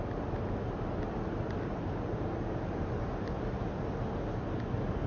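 Steady low rumble of wind buffeting the microphone outdoors, with no single sound standing out.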